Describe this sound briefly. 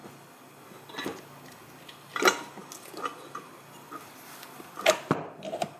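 Metal parts of a Bendix hydroboost clinking and knocking as its housing halves are pushed back together by hand.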